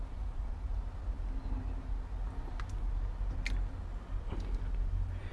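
Wooden spoon stirring thick goulash in a Dutch oven, with a few light clicks as the spoon knocks the pot, over a low steady rumble.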